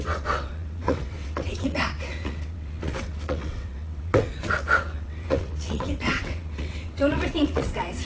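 A woman working out hard, her quick breaths and her trainers shuffling and landing on a wooden deck as she throws shuffle-kicks and punches, in a run of short sharp sounds. A low steady hum lies underneath, and a brief voice sound comes near the end.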